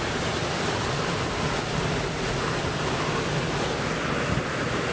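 Loud, steady rush of storm-force wind and heavy driving rain, with wind buffeting the microphone.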